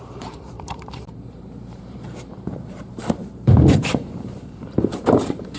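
Small metal pick scraping and tapping packed grit out of a mower gearbox housing: scattered clicks and short scrapes, with one louder knock a little past halfway.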